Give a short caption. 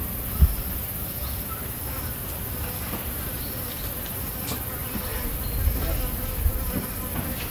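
Insects calling: a steady high-pitched buzz.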